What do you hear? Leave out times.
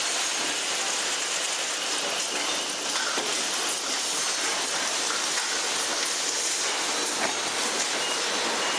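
Juice production line machinery running steadily, with a dense run of light clicks.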